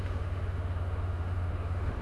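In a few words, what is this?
motorcycle engine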